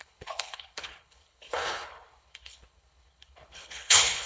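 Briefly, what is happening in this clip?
Kitchen handling noises: scattered clicks and taps.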